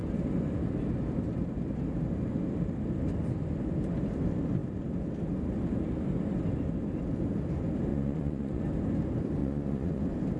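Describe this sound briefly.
Cabin noise of an Airbus A319 taxiing: a steady low rumble of the idling jet engines and the wheels rolling over the taxiway.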